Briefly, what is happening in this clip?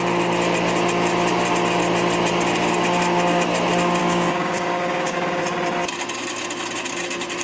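Countertop blender motor running steadily as clarified butter is drizzled in through the lid opening, emulsifying egg yolks into hollandaise.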